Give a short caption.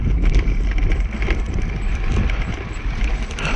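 A dog scooter rolling fast over a rough dirt trail behind its team: a steady rumble of wheels on the ground, with small rattles and clicks from the frame, and wind rumbling on the microphone.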